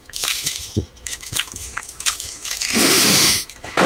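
Close-miked eating sounds: crunchy bites and chewing mixed with scattered small clicks from handling food and wrappers. The loudest part is one longer crunching burst about three seconds in, followed by a sharp click near the end.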